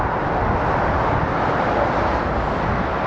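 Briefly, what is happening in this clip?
Motorway traffic.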